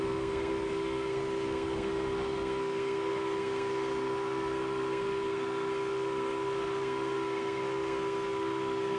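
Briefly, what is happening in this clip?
Motorboat engine running loud and steady at constant throttle while towing, holding one unchanging pitch, over an even rush of churning wake water.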